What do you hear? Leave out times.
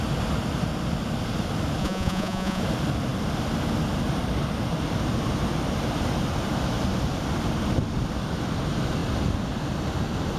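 Steady rush of a flowing river, with wind buffeting the microphone.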